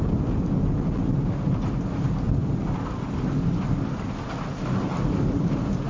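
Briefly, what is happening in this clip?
Heavy thunderstorm rain pouring steadily.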